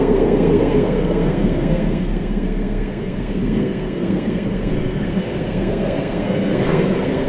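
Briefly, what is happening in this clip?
Car-carrying shuttle train running along the track, a steady loud rumble of wheels on rail heard from a car riding on the train wagon.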